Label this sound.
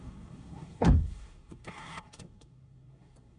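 car engine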